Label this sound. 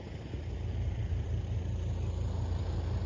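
engine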